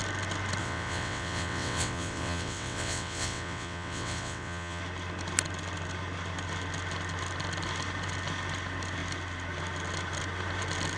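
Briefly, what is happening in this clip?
A motorcycle running at steady road speed, heard from a camera mounted on the bike: a constant low engine drone under road and wind noise. A few sharp clicks and rattles break in now and then.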